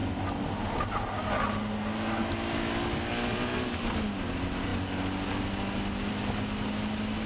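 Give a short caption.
2015 Scion FR-S's 2.0-litre flat-four engine pulling hard on track. Its pitch climbs slowly between sudden drops at gear changes.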